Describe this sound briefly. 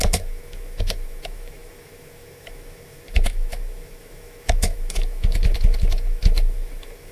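Computer keyboard typing in short, irregular bursts of keystrokes, with a faint steady hum underneath.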